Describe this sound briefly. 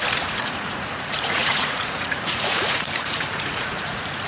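Water washing against a pebbly shore with wind noise, a steady rushing hiss.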